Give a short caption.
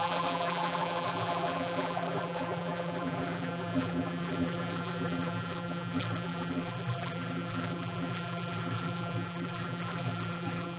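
Metal lathe running steadily with a boring bar cutting the inside of a turbocharger compressor housing, opening the bore for a larger compressor wheel. A steady motor hum runs under a hissing cut.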